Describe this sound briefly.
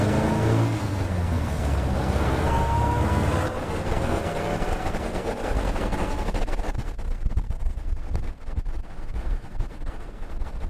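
A 1928 Ford Model A's four-cylinder flathead engine accelerating on the road, now running on a larger carburetor jet fitted to cure poor running at high rpm.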